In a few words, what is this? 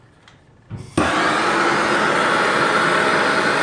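gas torch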